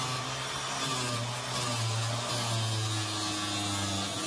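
Chicago Electric angle grinder with a cut-off wheel cutting through rusted steel of a truck cab mount: a steady, harsh grinding hiss over the motor's hum, its pitch wavering slightly as the wheel loads up in the cut.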